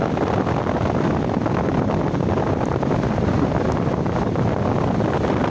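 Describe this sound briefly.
A car driving along a road, heard from inside.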